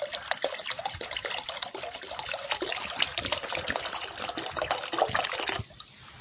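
Water poured from a plastic bottle into a small plastic pot already partly full, splashing and trickling onto the water's surface; the pour stops about five and a half seconds in.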